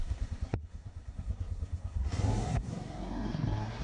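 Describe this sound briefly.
Yamaha ATV engine running as the quad drives a rough wooded trail at low speed.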